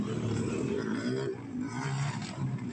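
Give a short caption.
Several dirt bike engines revving as the bikes ride across grass, their pitch rising and falling as they accelerate and ease off.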